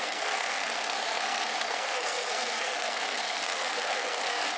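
Multi-engine modified pulling tractor with supercharged engines idling steadily.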